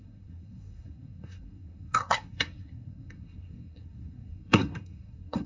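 Handling noise from the phone that is filming: a few sharp clicks and knocks about one and a half seconds in, and a louder cluster near the end as a hand takes hold of it, over a low steady room hum.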